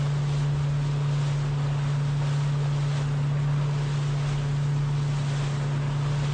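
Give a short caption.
A sailboat running under engine power: a steady low engine drone with the wake rushing and splashing along the hull.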